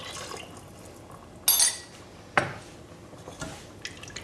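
The last of the broth pouring into a stainless steel stock pot. Then clinks and knocks of the mug and a wooden spoon against the pot as the goulash is stirred: a bright clink a little under two seconds in, a sharp knock just after, and a few lighter taps near the end.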